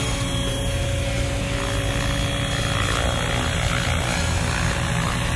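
Unmanned model helicopter running with its rotors at speed as it lifts off and hovers low, a steady sound that holds one pitch.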